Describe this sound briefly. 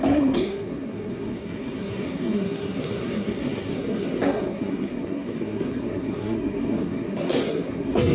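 Drywall finishing work: a steady hum and hiss with about six sharp knocks and thuds from tools against the plasterboard.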